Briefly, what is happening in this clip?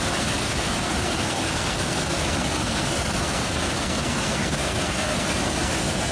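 Steady rush of water from the Niagara River rapids and the American Falls, loud and even.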